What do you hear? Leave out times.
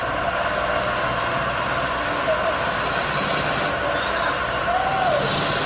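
Wood lathe running with a steady motor and belt hum while a hand-held steel scraping tool cuts the spinning wood. Several sharper scraping passes come and go as the tool bites and shavings fly.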